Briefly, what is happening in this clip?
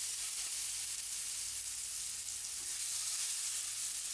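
Masala-coated sardines shallow-frying in hot oil in a nonstick pan.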